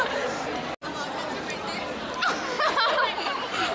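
Several young people's voices talking and chattering in a busy room, breaking off for an instant about half a second in, with louder talk near the end.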